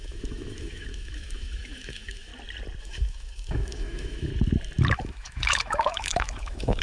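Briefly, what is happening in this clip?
Underwater water noise picked up through an action-camera housing: a steady low muffled rumble broken by many short knocks and thumps.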